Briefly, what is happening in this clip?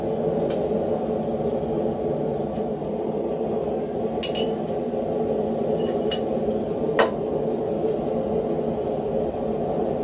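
Steel blacksmithing tools and tongs clinking a few times against a steel bolster block, over a steady low drone.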